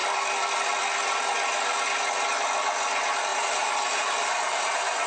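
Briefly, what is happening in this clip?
Recorded Rolls-Royce Merlin piston-engine sound from an RC sound module, played through the P-51 Mustang model's onboard speakers and running steadily.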